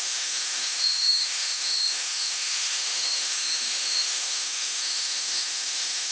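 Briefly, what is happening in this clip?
Angle grinder with a wire wheel scouring old paint off the cast-iron bed of a Hercus 9-inch lathe: a steady motor whine under a high, harsh hiss.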